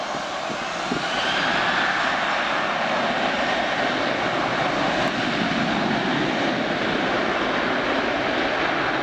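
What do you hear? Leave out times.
Boeing P-8A Poseidon's twin CFM56 turbofan engines running as the jet rolls along the runway.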